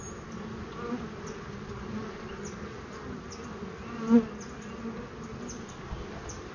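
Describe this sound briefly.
Honeybees buzzing steadily around an open hive as its frames are lifted out.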